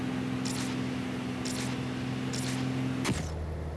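Propeller engine of an aerobatic stunt plane droning steadily in flight, with a few short bursts of hiss about once a second. Near the end the drone drops to a lower pitch.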